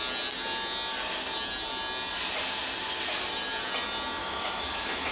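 Electric hair clippers buzzing steadily as they are run through hair, with a few faint clicks along the way.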